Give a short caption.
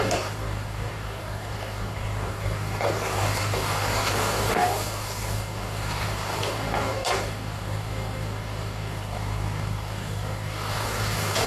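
Compact excavator's diesel engine running steadily while its bucket works through a beaver dam in a stream.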